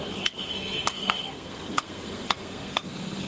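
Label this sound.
hammer on anvil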